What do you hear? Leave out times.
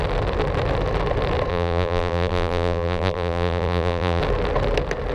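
Steady rush of wind and rolling noise on a GoPro Hero 4 riding along on a moving bicycle.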